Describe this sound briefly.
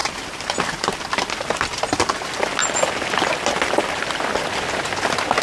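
Raindrops tapping on the tarpaulin roof of a photo hide: irregular, scattered sharp taps over a soft rain hiss.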